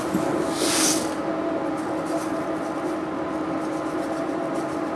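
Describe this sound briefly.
Tiny solder balls poured onto a metal BGA reballing stencil.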